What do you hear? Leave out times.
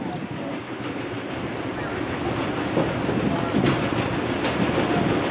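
Diesel-hauled freight train approaching and passing close by.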